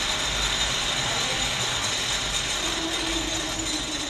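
Jet car's jet engine running steadily: a loud, even rush of air with a steady high whine, and a lower hum joining near the end.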